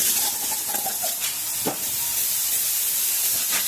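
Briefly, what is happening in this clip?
Compressed-air blow gun hissing as it blows dust out of a pleated panel engine air filter: short blasts.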